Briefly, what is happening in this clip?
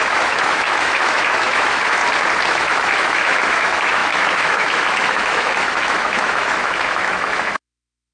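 Audience applauding steadily as many people clap at once.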